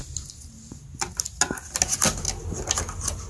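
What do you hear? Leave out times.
Plastic gears of a HypnoGraph drawing machine handled and set onto its plastic base, giving scattered sharp clicks and knocks.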